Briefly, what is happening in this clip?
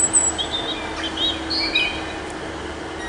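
Small birds chirping in several short, wavering phrases over the steady hum of a diesel multiple unit train standing at the platform.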